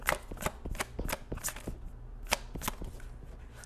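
A tarot deck being shuffled by hand: a quick run of card clicks and flicks, a short pause about two seconds in, then a few more before the shuffling stops, over a low steady hum.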